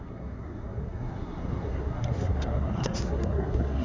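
A low rumble grows steadily louder, with a few sharp clicks in the second half as a finger handles the camera.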